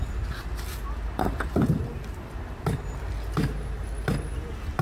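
Concrete paving stones being laid by hand, knocking sharply as they are set in against one another. There are six knocks: two close together about one and a half seconds in, then one roughly every three quarters of a second.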